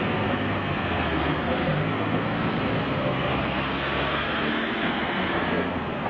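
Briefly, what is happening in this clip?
Busy city street traffic noise with passers-by talking in the background.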